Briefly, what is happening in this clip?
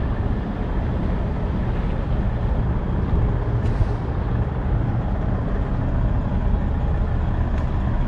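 Semi-truck diesel engines running steadily.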